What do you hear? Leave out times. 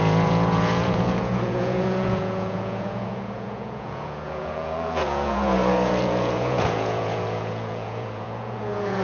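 Cadillac V-Series.R prototype's 5.5-litre V8 racing past, passing several times: the engine note climbs through the gears under acceleration and drops in quick steps on downshifts.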